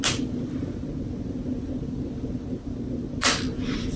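Two sharp clicks about three seconds apart, a plastic hair clip snapping shut in the hair, over faint room tone.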